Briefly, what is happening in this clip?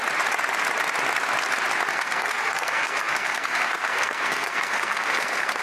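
Large audience applauding.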